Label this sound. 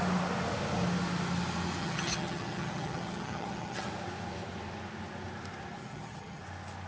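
engine hum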